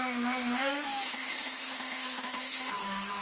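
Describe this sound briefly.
A power tool's motor runs with a steady whine whose pitch wavers and dips under load.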